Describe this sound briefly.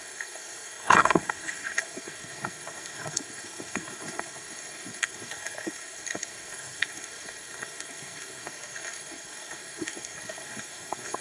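Underwater, through the camera.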